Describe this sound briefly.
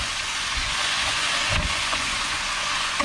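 Sliced mushrooms and fresh spinach frying in oil in a nonstick pan, sizzling steadily as the spinach wilts. A spatula stirs and scrapes through them, with a few knocks against the pan.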